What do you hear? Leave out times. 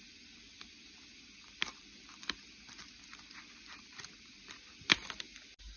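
Pencil tracing over the lines of a paper printout taped onto a painted board: short scratches and taps of the lead on paper, irregular and spread through the whole stretch, over a faint hiss.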